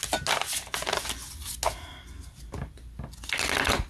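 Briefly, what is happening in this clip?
Tarot and oracle cards being shuffled by hand.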